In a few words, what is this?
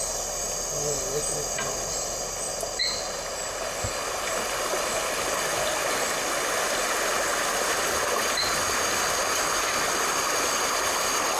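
insects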